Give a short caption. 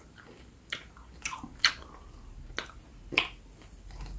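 Close-up mouth sounds of eating hard watermelon jawbreaker candy.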